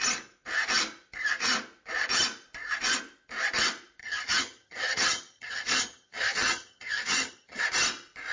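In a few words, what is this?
saw file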